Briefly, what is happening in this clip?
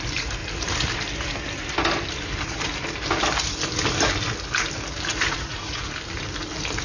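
Chicken chaap gravy sizzling in its released oil in a kadai, over a steady low hum.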